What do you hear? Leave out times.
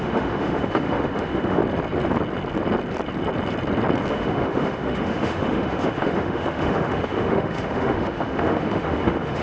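Steady rush of wind and tyre rolling noise from a track bike riding on the wooden boards of a velodrome, heard from a microphone mounted on the bike's front fork, with a few faint ticks.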